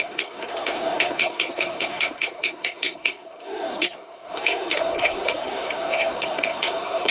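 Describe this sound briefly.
Large kitchen knife chopping tomatoes on a wooden cutting board.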